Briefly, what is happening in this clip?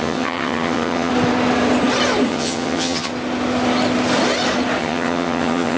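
Robotic tube-bending cell at work: frequent sharp clicks and clanks from the bending head and clamps over a steady hum, with voices in the background.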